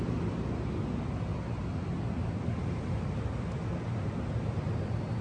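A loud, steady low rumble of machinery running.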